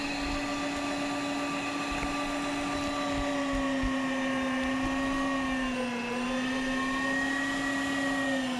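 Electric meat grinder running steadily as walnuts and onion are pushed through it. The motor's hum sags a little in pitch under load about six seconds in and again near the end.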